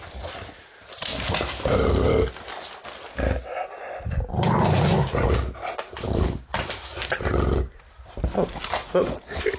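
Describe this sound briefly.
Bulldog barking and growling in several short bouts, afraid of a curled strip of wrapping paper.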